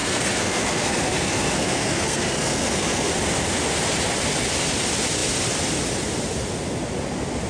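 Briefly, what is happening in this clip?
Ocean surf on a beach.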